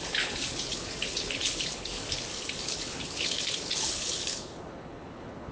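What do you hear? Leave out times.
Water running from a kitchen tap.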